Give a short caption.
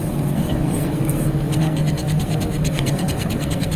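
Metal wax knife scraping shavings off a block of blue dental carving wax in short strokes.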